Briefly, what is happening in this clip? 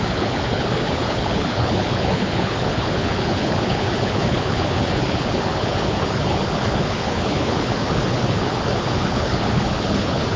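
Small rocky stream rushing over low rock ledges in shallow cascades: a steady, even rush of splashing water.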